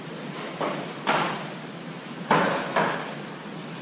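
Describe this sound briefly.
Feet landing on an exercise mat during cross hops.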